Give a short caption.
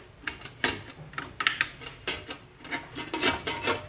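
Stainless-steel pressure cooker lid being fitted and locked: a run of about a dozen irregular metal clicks, clacks and scrapes as the lid is set on the pot and its locking handle is worked into place.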